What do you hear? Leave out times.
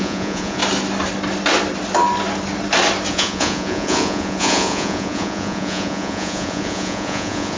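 Soft braided brioche torn apart by hand, with scattered short crackles and knocks, over a steady machine hum.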